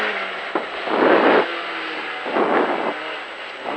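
Opel Kadett GT/E rally car's four-cylinder engine heard from inside the cabin, its note rising and falling as the car takes a tight right hairpin, with two louder surges of revs about one and a half seconds in and again near three seconds.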